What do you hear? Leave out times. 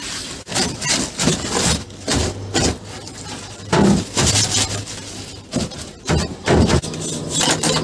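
Scattered knocks and rubbing of kitchen food prep.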